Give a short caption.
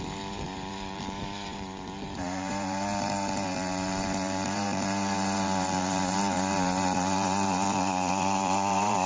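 Small petrol engine of a walk-behind power weeder running under load as its rotary tines churn the soil, its speed wavering up and down.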